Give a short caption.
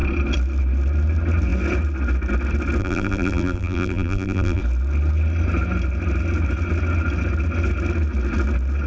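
Polaris RZR 800 side-by-side's twin-cylinder engine running under way, its pitch rising and falling a few times with the throttle.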